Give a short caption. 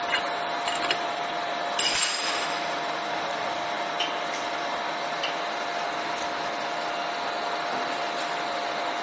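A 30-ton CNC busbar machine running with a steady hum and hiss.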